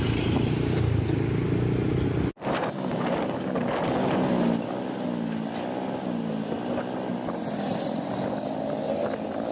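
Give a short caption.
Riding a motorcycle in city traffic, heard from the rider's seat: the engine runs steadily under road noise.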